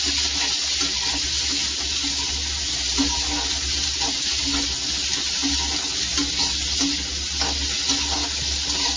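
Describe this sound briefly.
Chopped onion and capsicum sizzling in a little hot oil in a metal kadhai, being lightly stir-fried. A perforated metal spatula stirs them, scraping and tapping on the pan now and then.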